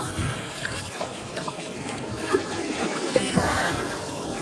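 Surf washing and splashing around a sandbar shark in shallow water: a steady rushing noise with small knocks scattered through it.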